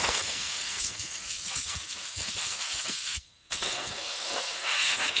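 Compressed-air blow gun blasting a STIHL chainsaw guide bar clean of dirt: a loud hiss of air, broken once just before three and a half seconds in, then a second blast that cuts off at the end.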